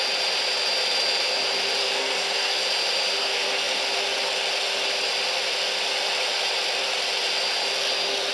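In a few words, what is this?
electric drill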